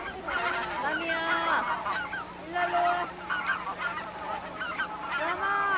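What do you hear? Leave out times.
A large flock of wild geese honking: many short, arched calls overlapping continuously.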